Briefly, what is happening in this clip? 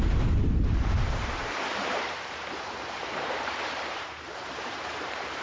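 Ocean surf: a soft wash of waves that swells and ebbs a few times.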